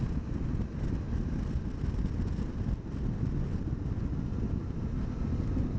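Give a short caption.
Motorcycle riding along: wind rushing over the microphone over a steady low engine and road rumble.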